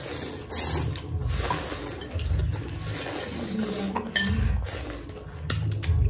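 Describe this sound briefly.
Noodles of thukpa soup being slurped into the mouth, several long hissing slurps, with light clinks of fork and spoon against the bowls.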